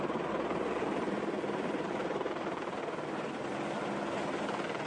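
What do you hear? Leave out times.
Firefighters' helicopter flying low overhead, its rotor running steadily and slowly getting louder as it comes down to hover low.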